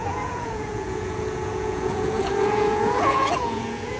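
Radio-controlled model speedboat's motor running with a steady whine. The whine grows louder as the boat passes close about three seconds in, its pitch rising and then dropping, with a brief hiss as it goes by.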